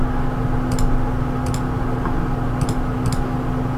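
Computer mouse clicking: four quick double clicks, each a press and release, spread over a couple of seconds, over a faint steady hum.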